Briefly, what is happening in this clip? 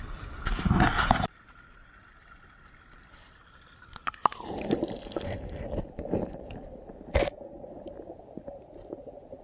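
Creek water heard first in open air.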